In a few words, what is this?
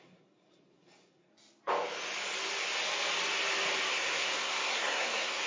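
torch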